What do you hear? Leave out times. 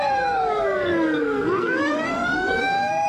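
Japanese fire engine's siren wailing.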